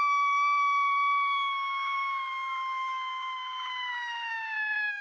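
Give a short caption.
A woman's long, high-pitched scream.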